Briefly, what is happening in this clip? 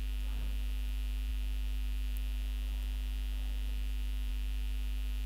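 Steady low electrical hum with a faint higher steady tone above it, unchanging throughout.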